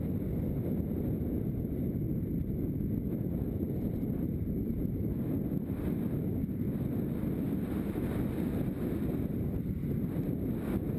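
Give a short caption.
Motorcycle riding on a dirt track: steady low wind rumble on the camera microphone over the engine running.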